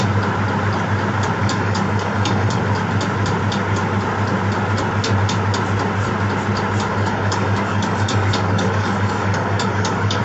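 Graphite pencil scratching on paper in quick, irregular short strokes while outlining a drawing, over a steady low hum.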